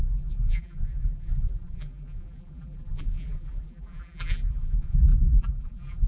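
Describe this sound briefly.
Wind rumbling on the microphone, with scattered small clicks and brief scrapes of camping kit being handled.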